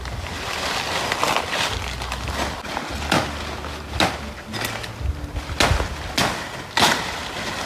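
Leaves and branches rustling as someone works by hand through dense undergrowth, with five sharp cracks spread between about three and seven seconds in.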